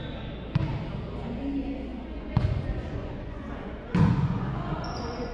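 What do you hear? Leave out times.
Volleyball rally in a large, echoing gym.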